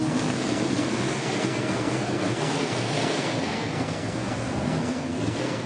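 A car driving fast on a race circuit: its engine running steadily at high speed, with a loud rush of road and wind noise over it.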